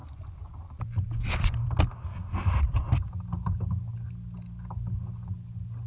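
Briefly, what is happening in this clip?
Knocks and handling noises on a fishing kayak, with water against the hull and a low rumble.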